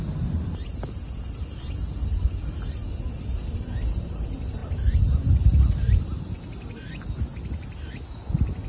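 A steady, high-pitched chorus of calling insects, which becomes louder about half a second in, with a few short falling chirps over it.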